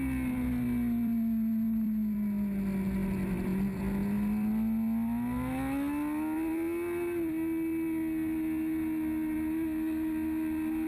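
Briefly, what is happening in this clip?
Kawasaki ZX-6R 636 inline-four engine revving high on a race track, heard from on board.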